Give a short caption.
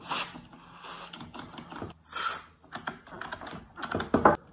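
Several short hisses of aerosol contact cleaner sprayed through an extension straw into a cassette radio's switches, mixed with sharp clicks of the switches being worked.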